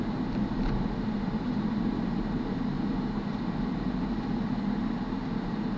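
Steady engine and tyre noise of a car driving on a city street, heard from inside the cabin, with a brief click about half a second in.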